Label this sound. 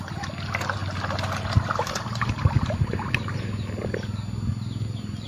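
rooster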